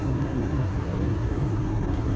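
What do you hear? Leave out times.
Diesel railcar running along the line, heard on board.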